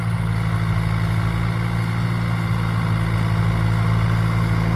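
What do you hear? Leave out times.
Engine of a farm machine running steadily, with two abrupt breaks where the sound drops and resumes at a slightly different level and tone.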